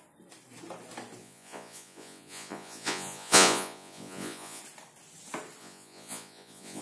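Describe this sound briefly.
A cardboard toy box with a plastic window being handled and opened: scattered rustles, scrapes and light knocks of cardboard and plastic.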